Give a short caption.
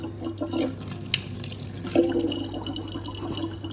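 Metal food bowls clattering and knocking on a wooden floor in a string of sharp hits.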